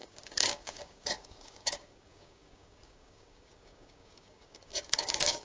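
A small knife blade slicing and scraping the plastic insulation off an aluminium wire against a wooden log: a few short scraping strokes from about half a second in, then a longer cluster of strokes near the end.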